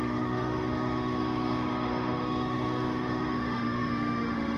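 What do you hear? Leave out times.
Single-cylinder four-stroke 160cc pit bike engine running steadily at speed.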